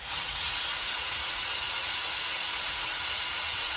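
Cordless power driver running steadily, spinning out a water pump bolt. It stops for a moment just after the start, then runs on without a break.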